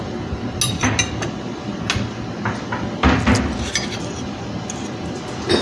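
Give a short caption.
Metal table knife and fork clinking and scraping against a plate while cutting into a soft omelette.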